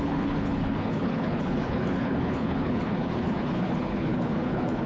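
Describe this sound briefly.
Case IH Magnum 250 tractor's six-cylinder diesel engine running steadily while the tractor drives along, with a steady hum and a fainter whine above it.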